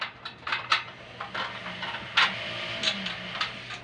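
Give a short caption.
Irregular metal clicks and knocks of screws and hands working on a steel sewing-machine stand frame as it is bolted together. A steady low hum runs underneath.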